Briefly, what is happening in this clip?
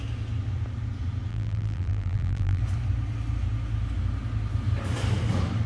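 A steady low rumble.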